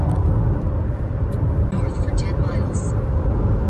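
Steady low rumble of road and engine noise inside the cabin of a Honda driving at highway speed, with a short high hiss about three seconds in.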